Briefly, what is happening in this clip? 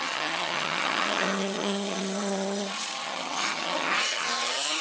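Drift cars, among them a BMW E30, with engines revving up and down again and again as they slide through the corners, and tyres squealing.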